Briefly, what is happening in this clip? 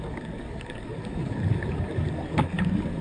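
Underwater sound of a scuba diver breathing through a regulator.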